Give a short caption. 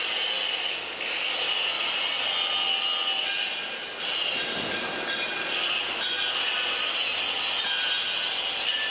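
Power tools cutting and grinding steel: a continuous high, screeching rasp that changes abruptly a few times.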